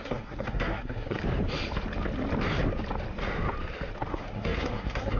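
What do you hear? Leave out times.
Deviate Claymore enduro mountain bike descending a rocky, rooty dirt trail, heard from a camera on the rider: a steady rush of tyre noise and wind on the microphone, broken by frequent short knocks and rattles as the bike hits rocks and roots.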